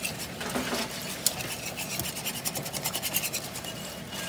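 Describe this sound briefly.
Wire whisk beating pancake batter in a mixing bowl: a faint, steady scraping and swishing with light clicks of the wires against the bowl, as the lumps are whisked out into a smooth batter.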